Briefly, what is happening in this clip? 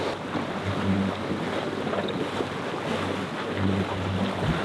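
Steady rush of wind and sea water around a sailing catamaran under way.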